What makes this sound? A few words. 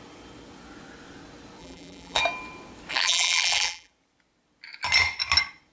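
ice cubes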